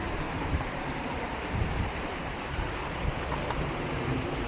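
Ocean surf breaking and washing over rocks at the foot of a sea cliff, a steady rushing with wind buffeting the microphone.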